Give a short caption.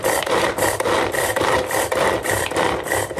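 A knife cutting an onion into a plastic bowl with scattered clicks.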